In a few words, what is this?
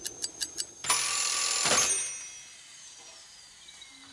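toaster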